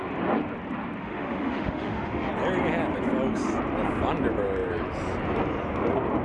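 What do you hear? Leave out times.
Jet engine roar of USAF Thunderbirds F-16 fighters flying overhead and away.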